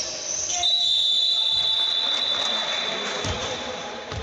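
Scoreboard buzzer sounding one long, high, steady tone that starts about a second in and lasts about three and a half seconds. A basketball bounces a few times on the wooden court under it.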